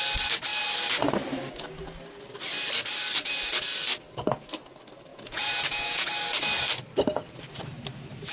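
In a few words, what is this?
cordless drill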